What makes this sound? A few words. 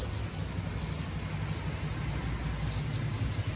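wind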